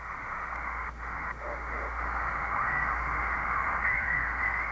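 Receiver audio from a Uniden Grant XL CB radio converted to the 20-meter ham band, tuned across the band: a steady hiss of band noise with faint, garbled sideband voices and whistles that slide in pitch as the dial turns.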